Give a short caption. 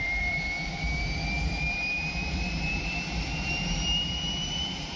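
Aérospatiale SA 341F Gazelle's Turbomeca Astazou turboshaft starting up.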